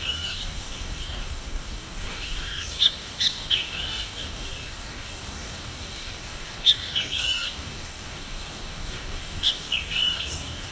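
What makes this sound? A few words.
birds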